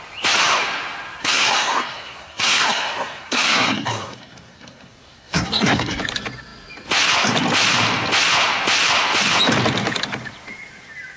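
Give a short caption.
Rapid pistol shots at a shooting range.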